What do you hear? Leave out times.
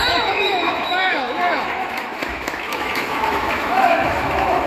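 Basketball game in an echoing gymnasium.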